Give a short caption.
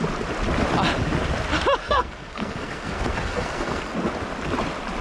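Wind buffeting the microphone over water slapping and splashing around a kayak on choppy sea.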